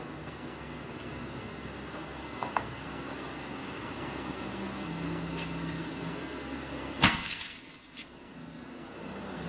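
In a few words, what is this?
gunshot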